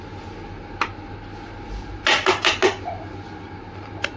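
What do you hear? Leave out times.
Miniature plastic toy kitchenware being set down and handled on a tabletop: scattered light clicks and clacks.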